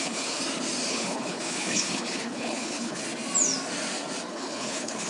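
Whiteboard duster wiping marker off a whiteboard: a faint, soft rubbing with a few short, high squeaks.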